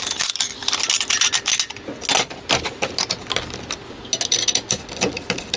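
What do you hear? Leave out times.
Irregular metallic clinks, clicks and short scrapes of aluminium plates, small screws and a screwdriver being handled and worked while a 3D printer kit frame is put together.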